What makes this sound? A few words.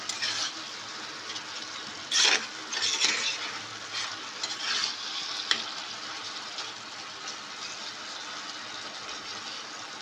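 spatula stirring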